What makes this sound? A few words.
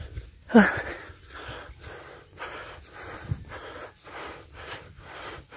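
breathing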